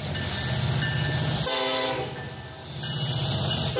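Freight locomotive horn sounding at a grade crossing: a short blast about one and a half seconds in, then a long blast starting near the end, the close of the standard crossing signal. A low, steady rumble from the approaching train fills the gaps between blasts.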